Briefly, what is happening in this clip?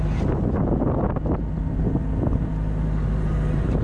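Hydraulic excavator's diesel engine working hard, heard from the cab as the machine swings and the boom moves, with a few clunks.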